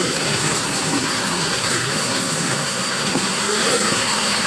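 Small artificial waterfall pouring over stone steps and splashing into a pool: a steady rushing splash of falling water.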